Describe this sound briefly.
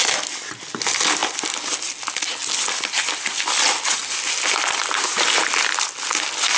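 Paper mailing envelope being torn open by hand and its taped wrapping crinkled and pulled off the item inside: a continuous crackling rustle with many sharp tears.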